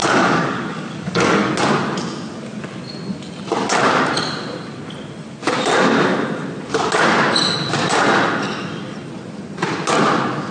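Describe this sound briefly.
Squash rally.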